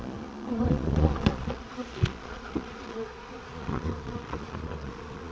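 Honeybees buzzing in a dense, many-toned hum around opened hives, with a few sharp knocks and bumps of hive boxes being handled between about a half and two and a half seconds in.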